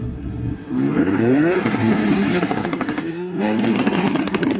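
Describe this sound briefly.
A car engine revved hard over and over.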